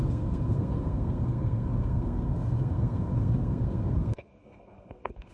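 Steady low rumbling road noise of a moving vehicle for about four and a half seconds, then it cuts off suddenly to a quiet room with a few light knocks and clicks from handling the phone.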